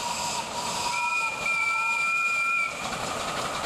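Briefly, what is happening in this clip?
Two miniature live-steam locomotives, the 4-4-0 and the 4-6-4, working a double-headed train: a single-note steam whistle sounds.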